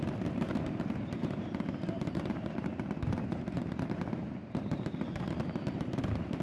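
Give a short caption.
Aerial fireworks in a continuous loud barrage: dense crackling and rapid bangs of bursting shells, with a few faint falling whistles.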